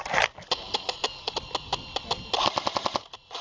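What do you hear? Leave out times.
Airsoft electric guns firing long fully automatic bursts: a fast, even stream of sharp clicks.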